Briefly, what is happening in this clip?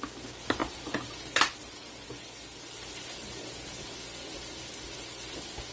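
Chicken and vegetables sizzling steadily in a skillet on the stove.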